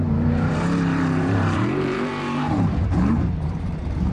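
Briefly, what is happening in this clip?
Formula Offroad buggy's engine running hard at full throttle up a steep dirt climb.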